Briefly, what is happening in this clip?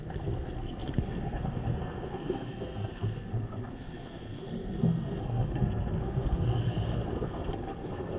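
Underwater ambience picked up by a submerged camera: a steady low rumble of water noise.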